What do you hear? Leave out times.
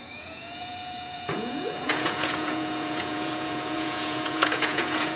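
Pantum P2507W monochrome laser printer starting a print job: a motor whine rises in pitch and settles into a steady tone.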